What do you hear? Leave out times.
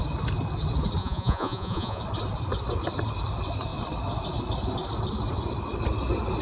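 A steady chorus of night insects, a constant high-pitched trill that holds one pitch, over a low rumble.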